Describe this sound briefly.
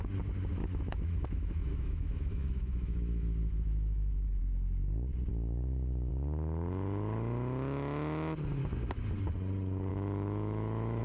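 1969 Alfa Romeo Spider 1750's twin-cam four-cylinder engine through an Alfaholics exhaust. It pulls hard from low revs, the pitch climbing.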